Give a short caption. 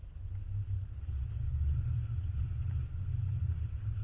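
Wind buffeting the microphone of an action camera on a selfie stick while snowboarding down a piste.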